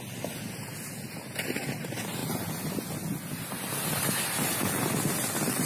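Wind buffeting the microphone, over irregular crunching and scraping of footsteps and a towed plastic sled on snow-covered ice. It grows louder about three and a half seconds in.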